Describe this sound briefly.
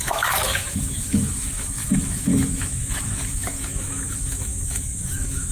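Water sloshing and splashing in a washbasin as hands scrub a young monkey.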